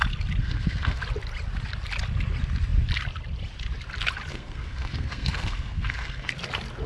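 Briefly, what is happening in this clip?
Wind rumbling on the microphone while small waves slap and trickle against a kayak hull, with scattered short clicks and knocks.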